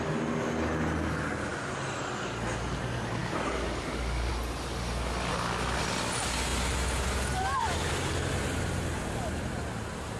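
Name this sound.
motorcycle engine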